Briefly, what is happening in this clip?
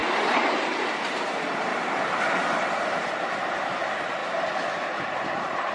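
Diesel-electric locomotive and passenger carriages passing at speed.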